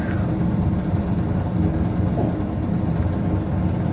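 Low, steady background hum of room noise with no distinct event.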